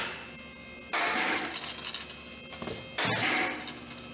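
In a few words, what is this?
metal parts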